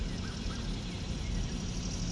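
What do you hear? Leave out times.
Outdoor ambience: a steady low rumble.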